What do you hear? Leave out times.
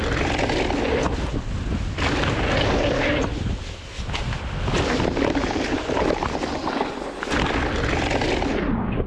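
Heavy wind buffeting on the camera microphone and the rush of a mountain bike's tyres over a dirt trail at speed.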